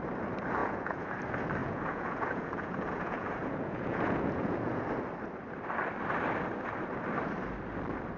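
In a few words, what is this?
wind noise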